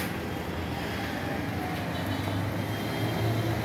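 A steady low engine-like rumble, stronger near the end, with a sharp click at the very start.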